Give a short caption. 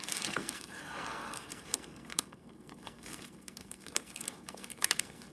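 Hands kneading and squeezing clay-and-slime dough on a sheet of thin paper.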